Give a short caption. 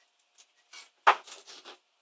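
Hands pressing a laptop keyboard down onto its metal top-case plate to seat it on adhesive tape, giving scattered soft clicks, taps and rustles of keys and plastic.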